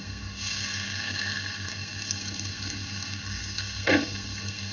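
Oil sizzling as a raw chana dal tikki (lentil patty) is laid into a hot shallow-oiled pan beside another: the sizzle jumps up about half a second in, then slowly settles. A single sharp tap comes near the end.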